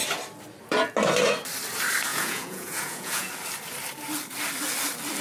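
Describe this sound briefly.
Fish being scaled by hand-rubbing them against hard earth ground: an uneven run of gritty scraping strokes.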